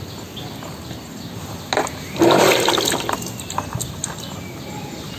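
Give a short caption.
Water sloshing and dripping in a plastic tub as a wet dog is rubbed down by hand.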